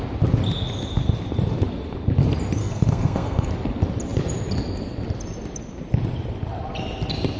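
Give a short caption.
A futsal ball being kicked, trapped and bouncing on a hard indoor court, with trainers squeaking briefly on the floor many times.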